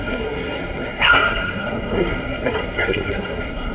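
A small dog barking once, a single short, sharp bark about a second in, over the murmur of people talking.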